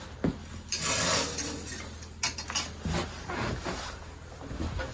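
Scattered light clinks and knocks of dishes and cutlery on a kitchen table, with a short scraping rub about half a second in.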